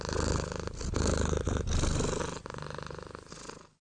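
A low animal rumble made of fast, even pulses, lasting about four seconds.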